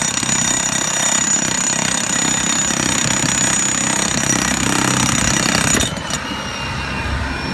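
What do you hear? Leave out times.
Hilti TE 1000-AVR electric demolition hammer with a chisel bit breaking into stone and packed earth.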